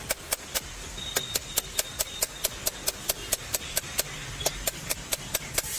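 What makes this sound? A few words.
hammer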